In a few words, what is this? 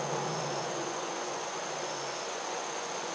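insects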